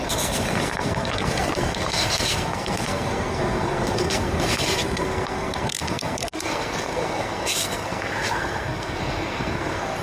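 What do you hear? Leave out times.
Outdoor ambience: a steady background hum with indistinct voices and scattered sharp clicks and crackles.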